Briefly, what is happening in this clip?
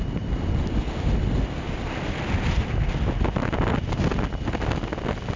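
Strong wind buffeting the microphone, a heavy low rumble, with the engines of distant snowmobiles running underneath.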